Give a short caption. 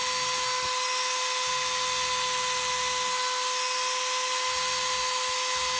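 Electric power tool motor running steadily at high speed, a constant whine, with a lower rumble underneath that drops out several times.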